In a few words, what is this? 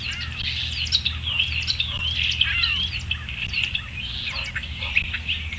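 songbirds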